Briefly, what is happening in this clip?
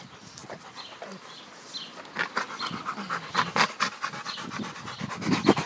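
Rottweilers panting hard close to the microphone.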